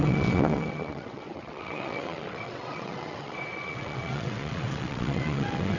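Busy road traffic: motorcycles and cars running in congested, slow-moving traffic. The sound eases about a second in and builds again toward the end.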